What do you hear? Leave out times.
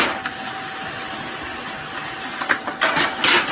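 Multifunction printer running.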